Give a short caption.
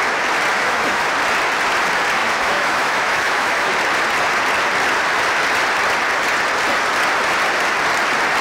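Audience applauding loudly, a long, steady round of clapping.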